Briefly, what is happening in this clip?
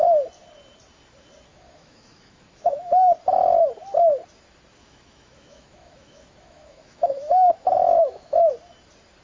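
Spotted dove cooing.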